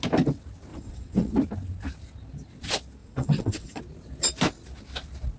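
A few scattered knocks, taps and clicks of household objects being handled and set down, about six in all at uneven intervals. The sharpest pair comes a little past the middle.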